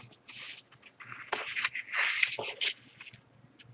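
A sheet of origami paper being handled and folded: irregular rustles and crinkles, loudest about two seconds in.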